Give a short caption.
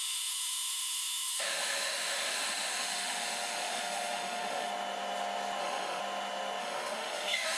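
Metal lathe running with its chuck spinning while a cutting tool turns the tapered tip of a metal rod: a steady machine whine that changes abruptly several times.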